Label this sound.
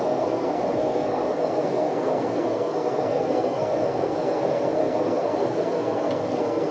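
machine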